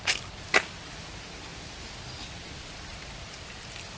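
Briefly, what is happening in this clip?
Steady hiss of a propane burner under a stockpot of boiling water.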